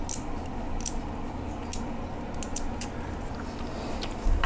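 Light metallic clicks and clinks as the Ingersoll CS lever lock's partly gutted lever pack is turned and handled with its key inserted. A louder knock comes near the end.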